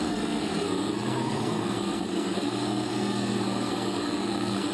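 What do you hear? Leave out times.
Electric motors and propellers of a camera hexacopter buzzing loudly, heard from on board, their pitch wavering as the throttle changes.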